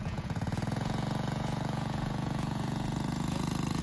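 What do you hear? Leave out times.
A vehicle engine running steadily, with a fast, even pulsing note.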